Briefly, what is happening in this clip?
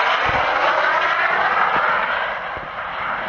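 Jet aircraft flying low past the airfield.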